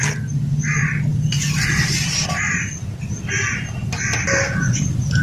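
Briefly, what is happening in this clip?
Crows cawing again and again.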